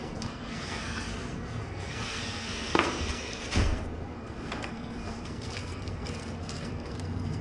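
Plastic and paper packaging rustling as a parcel is unpacked by hand, with a sharp crackle about two and a half seconds in and a heavy thump just after, over a steady low hum.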